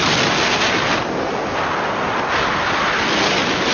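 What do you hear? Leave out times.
Wind rushing over the camera microphone on a motorcycle at highway speed, with road and engine noise underneath; the rush swells and eases several times.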